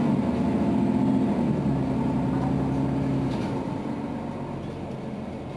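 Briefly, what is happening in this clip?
Mercedes-Benz Citaro Facelift city bus's diesel engine running while the bus stands at the stop.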